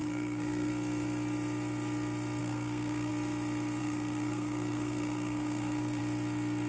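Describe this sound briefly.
Gaggia home espresso machine's vibratory pump humming steadily while it pushes water through the puck, pulling a shot of espresso.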